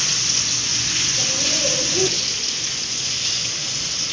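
Potatoes and okra frying in hot oil in a large aluminium pan, a steady sizzle as they are stirred with a ladle.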